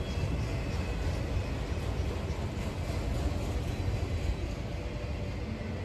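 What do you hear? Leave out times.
Freight train of autorack cars rolling past: a steady rumble of steel wheels on the rail, heaviest in the low end, running evenly without a break.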